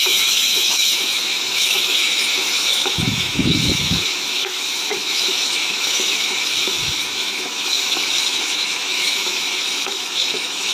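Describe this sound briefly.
Green chillies sizzling in oil in a nonstick pan.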